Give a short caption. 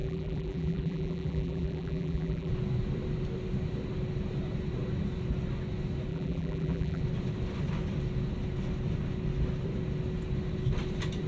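Steady low rumble of an Airbus A320-200's passenger cabin.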